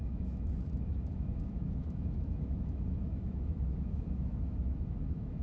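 Cabin noise of an Airbus A350-900 airliner climbing out just after takeoff: a loud, steady deep rumble of its Rolls-Royce Trent XWB engines and rushing air, with a faint steady high whine.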